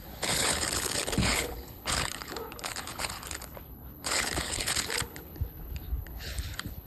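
Plastic packaging bags crinkling and rustling in several short bursts as they are handled and opened, with a single thump about a second in.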